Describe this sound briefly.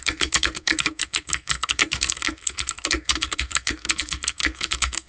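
Computer keyboard typing.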